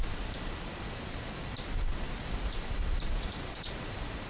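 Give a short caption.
Computer mouse clicking, a quick irregular series of short, sharp clicks, with a few low, muffled bumps in between.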